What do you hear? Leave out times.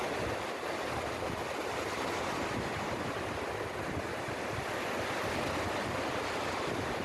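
Small sea waves breaking close by and washing up a sandy beach.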